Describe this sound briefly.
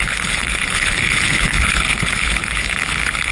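Skis hissing steadily through deep powder snow during a descent.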